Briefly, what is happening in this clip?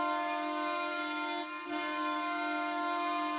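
The Ottawa Senators' arena goal horn sounding one long, steady, low chord, with a few brief dips in level.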